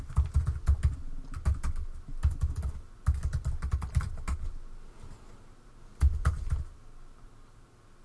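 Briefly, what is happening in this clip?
Typing on a computer keyboard: irregular runs of keystroke clicks.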